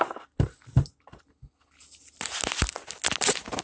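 Handling noise close to the microphone: a few sharp knocks and thumps, then a run of crackling, crinkling rustles in the second half.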